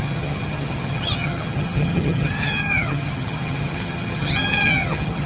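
Very young orange kitten meowing: a faint short squeak, then two clear, high, thin meows that rise and fall in pitch, each lasting about half a second. A low bump of noise comes just before the first full meow, over a steady low background hiss.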